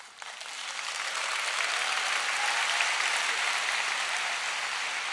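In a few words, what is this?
audience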